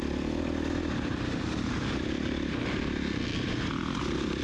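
Dirt bike engine running as the bike is ridden.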